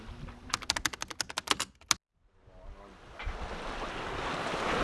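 A quick run of about a dozen sharp clicks like keyboard typing, cut off by a moment of dead silence. Then the rushing of wind and water past a sailboat under way builds up.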